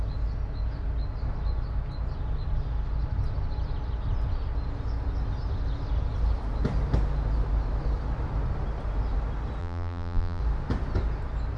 all the mornings of the ... - mar 5 2013 tue